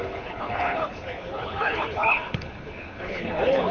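Several voices shouting and calling at a distance, overlapping: footballers calling to each other on an Australian rules football field.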